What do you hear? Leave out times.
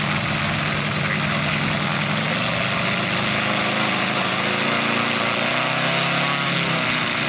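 Moki 250cc five-cylinder radial four-stroke petrol engine of a quarter-scale model P-47 idling steadily on the ground.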